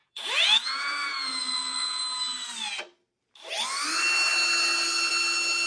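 Hercules cordless hammer drill driving a 2.5-inch deck screw into wood on clutch setting four, in two trigger pulls about half a second apart. Each run is a motor whine that rises as it spins up, holds steady under load, then drops away as the trigger is released.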